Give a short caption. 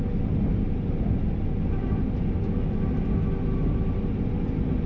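New Holland CR 5.85 combine harvester running steadily while harvesting, heard from inside the cab: a constant low rumble with a faint whine that comes and goes.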